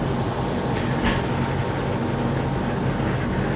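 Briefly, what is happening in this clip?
Stylus scribbling in quick repeated strokes on a tablet's glass screen, colouring in a drawn shape.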